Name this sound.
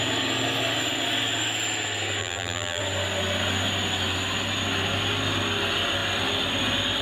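truck engine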